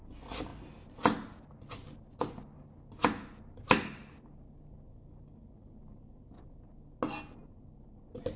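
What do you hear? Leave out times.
Large kitchen knife chopping firm food on a wooden cutting board.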